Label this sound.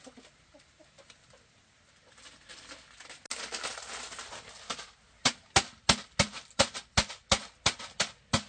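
knife chopping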